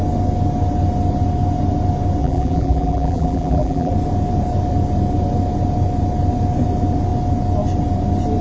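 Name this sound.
bus engine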